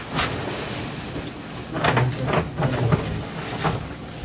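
Bags and packaging being handled and shifted about: rustling with a few short, soft knocks, most of them bunched about two to three seconds in.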